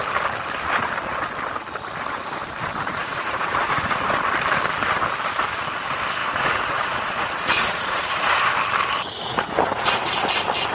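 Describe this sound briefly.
Road noise heard from a moving motorcycle in city traffic: wind rushing over the microphone and the engines of nearby vehicles such as auto-rickshaws.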